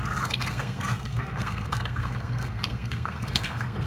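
People eating fries: irregular small clicks and crunches of chewing and handling food, over a steady low hum.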